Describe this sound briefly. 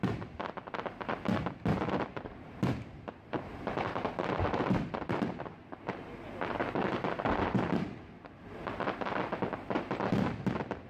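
Fireworks display: aerial shells bursting with sharp bangs, mixed with stretches of dense crackling.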